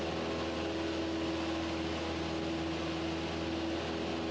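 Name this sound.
airplane engine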